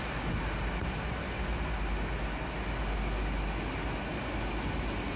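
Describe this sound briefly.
LNER Class 800 'Azuma' train rolling slowly through a station, a steady low rumble of wheels on the rails throughout.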